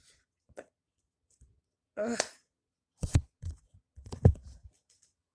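Handling noise: a light click, then a few knocks and two heavier low thumps as small plastic and metal parts and the phone are moved about, with a short vocal sound about two seconds in.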